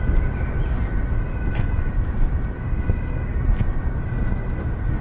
walk through the narrow streets around the Limburger Dom, 6pm churchbells from the cathedral and others
(Sony PCM D50, DPA4060)
Limburg, Germany, 13 July 2014